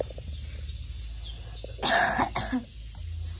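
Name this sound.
cough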